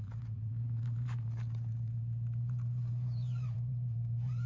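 The 4Runner's 4.7-litre V8 engine runs under load at steady, raised revs as the truck crawls over rock. It is a loud, low, even drone that builds over the first second. A few short squeaks and light clicks come in the second half.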